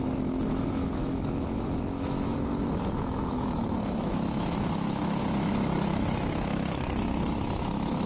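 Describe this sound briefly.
Racing kart engine running hard, heard onboard the kart, its pitch dipping and rising as the kart slows and accelerates through the corners.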